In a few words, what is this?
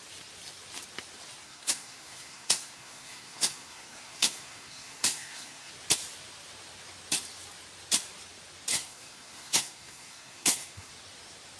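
hand tool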